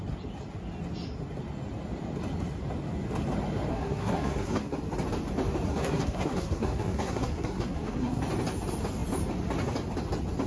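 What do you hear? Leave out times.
R62A New York City subway train pulling into a station on elevated track, its wheels clattering over rail joints in a loud, rapid clickety-clack.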